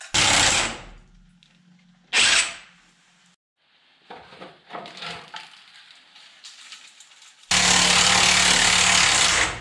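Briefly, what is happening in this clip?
Cordless impact wrench hammering on bolts at a vehicle's rear bumper in bursts.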